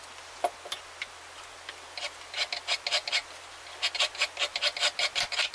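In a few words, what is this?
file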